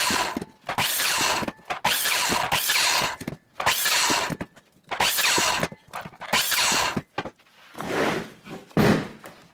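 Sliding miter saw making a quick series of crosscuts through a pine 2x3 against a stop block, one short cut about every second, tailing off near the end.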